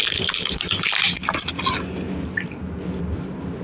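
Foil candy wrapper crinkling and crackling as a chocolate sweet is unwrapped, stopping about halfway through.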